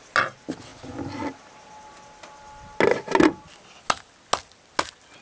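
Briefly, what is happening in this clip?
Wooden spatula scraping and knocking in a metal pan of bulgur pilaf as it is scooped and served onto glass plates.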